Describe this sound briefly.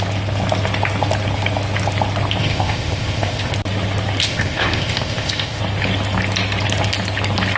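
Batter-coated bread pakora deep-frying in hot oil in a wok: a steady bubbling with many scattered crackles and pops, over a low steady hum.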